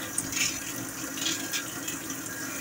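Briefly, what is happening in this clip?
Kitchen faucet running a thin, steady stream into a stainless steel sink.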